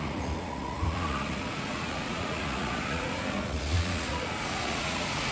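Hartford 2060 vertical machining centre running its axes: the servo-driven table traversing with a steady mechanical whir that swells and fades, and a short thump about four seconds in.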